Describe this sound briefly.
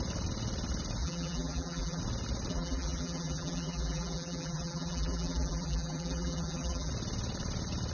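Small single-acting oscillating model steam engine running steadily on compressed air at about three psi, giving an even, continuous hum.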